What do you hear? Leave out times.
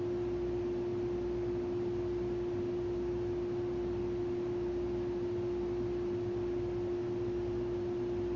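A steady pure tone at one pitch, held unchanged without fading, over a faint low hum.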